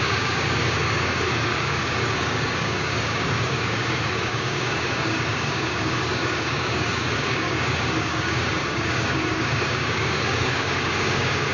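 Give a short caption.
Engine and road noise of a moving bus heard from inside its cab: a steady low engine drone under an even rumble.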